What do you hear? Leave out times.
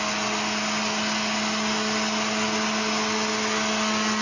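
Hamilton Beach centrifugal juicer's motor running with a steady whine. Its pitch sags a few times as fruit is pressed down the chute with the plunger, with a few sharp clacks.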